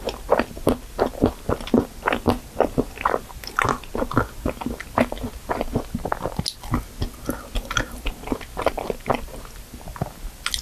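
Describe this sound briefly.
Close-up chewing and biting of cream puffs topped with whipped cream, Nutella and chocolate chips: a steady run of short mouth clicks and smacks, with some light crunching.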